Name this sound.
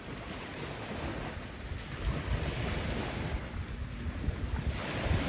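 waves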